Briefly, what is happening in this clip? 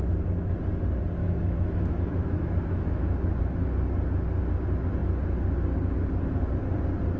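Steady road and engine noise inside a Ford Super Duty pickup's cab while driving on the highway: an even low rumble with a lighter hiss above it.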